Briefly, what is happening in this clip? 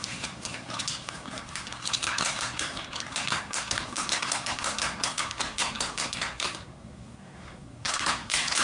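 Sheets of paper rattling and flapping as a toddler shakes them by hand, in several bursts of rapid rattling with short pauses between.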